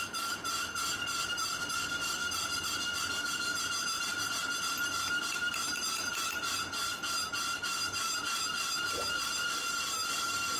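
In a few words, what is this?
chop saw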